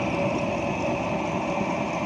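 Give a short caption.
Cast-iron meat grinder with a large flywheel running steadily, a continuous mechanical whir of the turning auger, with a few sharp clicks.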